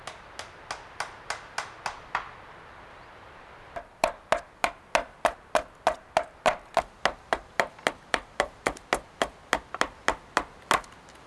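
Hatchet chopping at a small wooden block held on a bench, hewing it to shape in quick, even strokes. A run of lighter chops breaks off about two seconds in. After a short pause a longer, louder run follows at about three to four chops a second and stops just before the end.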